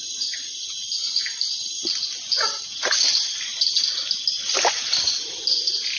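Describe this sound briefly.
Night chorus of crickets and other insects, a steady high trill, with a few sharp knocks and rustles close by.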